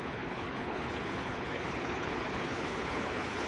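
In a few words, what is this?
metro train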